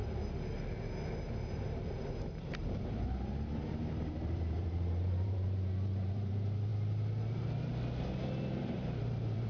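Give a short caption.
Cab noise inside a 2007 Eldorado National EZ Rider II transit bus.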